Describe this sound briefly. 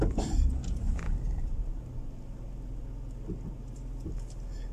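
Car cabin road noise while driving slowly on a damp asphalt road.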